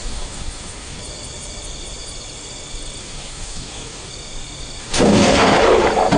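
A single loud gunshot from a deer hunter's gun about five seconds in, its report echoing on for a second or so.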